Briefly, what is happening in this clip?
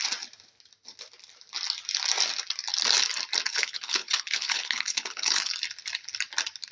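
Ghee crackling and sizzling as it melts and heats in a pan.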